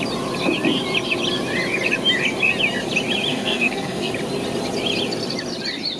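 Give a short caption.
A chorus of small songbirds, many quick chirps and trills overlapping, over steady background noise.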